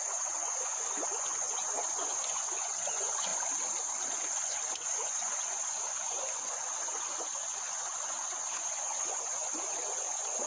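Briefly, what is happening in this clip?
Steady high-pitched drone of insects, over a constant wash of running stream water, with a few faint isolated clicks.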